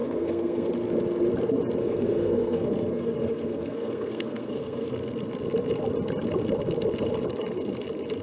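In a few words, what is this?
scuba bubbles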